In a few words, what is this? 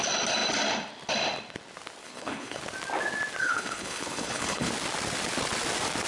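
hammer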